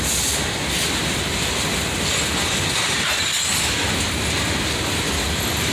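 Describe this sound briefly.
Freight train of covered hoppers and boxcars rolling past close by: a steady, loud rumble of steel wheels on the rails with clickety-clack over the joints, and brief high-pitched wheel squeals a few times.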